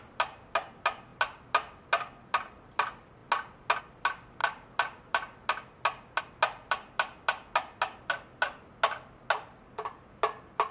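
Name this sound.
tapping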